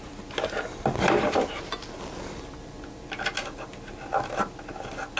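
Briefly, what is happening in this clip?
Scattered clicks, taps and knocks of a multimeter case being handled and worked on by hand on a workbench, with a few louder knocks.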